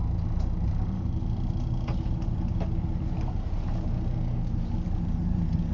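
A fishing boat's engine running steadily, a low hum, with a few faint clicks.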